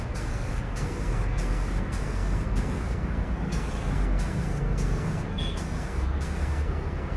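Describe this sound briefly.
A gravity-feed compressed-air spray gun spraying 2K primer in many short bursts of hiss as the trigger is pulled and released pass after pass, over a steady low rumble.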